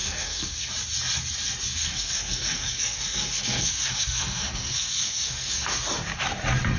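A sponge scrubbing satin wood oil into a wooden board in circular strokes: a continuous, even rubbing with a slightly pulsing rhythm.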